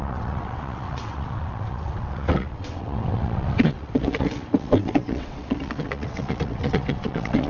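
A series of sharp knocks and clatter as a fish is handled into a plastic cooler, loudest a few seconds in, over a steady low rumble.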